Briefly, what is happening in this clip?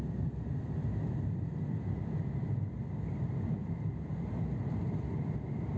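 Airbus A350-1000's Rolls-Royce Trent XWB-97 engines at takeoff thrust, heard inside the cabin: a loud, steady rumble with a high engine whine that rises slowly in pitch as the jet rolls down the runway and climbs away.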